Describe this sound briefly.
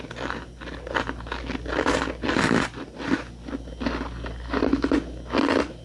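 Ice being bitten and chewed.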